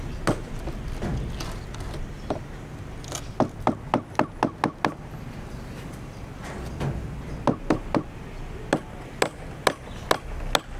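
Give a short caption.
Hand hammer striking repeatedly.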